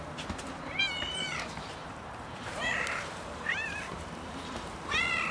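A tabby-and-white domestic cat meowing four times, short calls that rise and fall in pitch.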